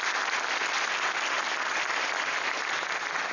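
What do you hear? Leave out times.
Audience applauding.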